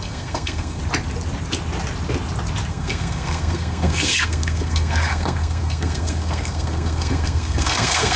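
Water lapping and trickling around a kayak and dock pilings, with scattered small ticks and light splashes, as a hooked fish is reeled toward the boat. A steady low hum runs beneath, growing stronger from about halfway.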